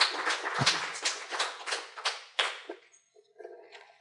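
Small audience applauding: a patter of scattered claps that thins out and stops about three seconds in.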